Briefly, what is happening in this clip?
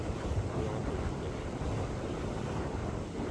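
Wind buffeting the microphone.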